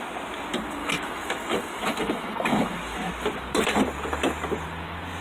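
Scattered knocks and clatters of a boat's solar-panel canopy frame being handled, its front posts set into their brackets; the sharpest knock comes about three and a half seconds in. A low steady rumble comes in past the middle.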